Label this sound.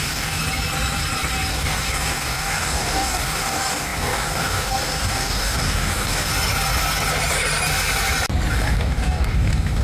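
RC excavator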